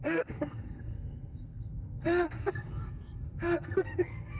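Infant crying in three loud wailing bursts, each pitch rising then falling and trailing into short sobbing catches, over the steady low rumble of a subway car in motion.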